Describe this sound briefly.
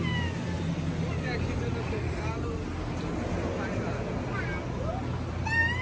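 A steady low motor drone.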